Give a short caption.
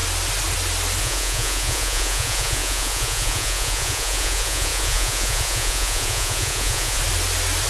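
Loud, steady static hiss with a low electrical hum beneath it, unchanging throughout: noise in the webcam's audio feed rather than any sound in the room.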